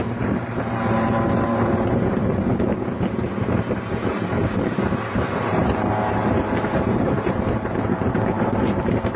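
Cars driven hard on a race circuit: engine notes rising and falling with the revs under heavy wind rush buffeting the microphone.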